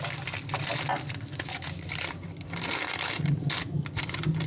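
Paper wrapper rustling and crinkling in irregular bursts as a rolled shawarma is wrapped in it by hand.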